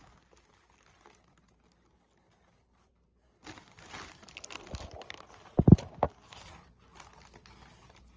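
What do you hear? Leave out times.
Paper sandwich wrapper crinkling and rustling as it is unfolded by hand, in bursts.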